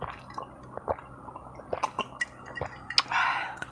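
A person drinking from a glass: a string of gulps and swallowing clicks, then a breathy exhale a little past three seconds in.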